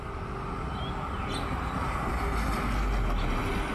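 Perodua Axia with a stainless steel extractor exhaust header driving up to and past close by. Its engine and tyre noise grows steadily louder, peaking about three seconds in.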